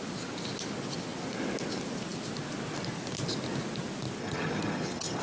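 Hard plastic parts of a Hasbro Transformers Prime Beast Hunters Megatron action figure clicking as it is handled and its parts are moved, a handful of separate sharp clicks spread a second or so apart, the loudest two near the end.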